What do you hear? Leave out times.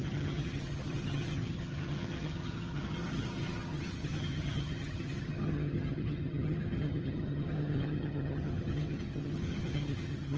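A train rolling past at close range: a continuous heavy rumble of railcars with the clickety-clack of wheels over the rails.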